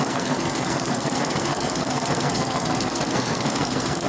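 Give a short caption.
Multi-head Shengming sequin embroidery machine running, its needles stitching in a fast, even clatter.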